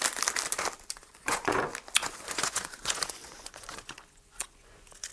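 Plastic snack wrapper crinkling and rustling in irregular bursts as it is handled and opened.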